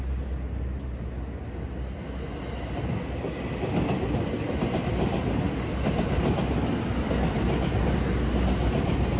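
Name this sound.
train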